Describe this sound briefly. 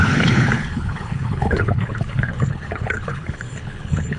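Underwater scuba breathing through a regulator.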